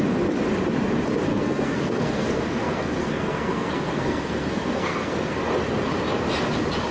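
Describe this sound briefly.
Freight cars (covered hoppers and tank cars) of a long train rolling past on steel rail: a steady rumble of wheels on track with light clicks from the wheels.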